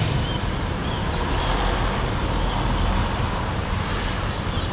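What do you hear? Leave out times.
A passing motor vehicle's engine running and revving.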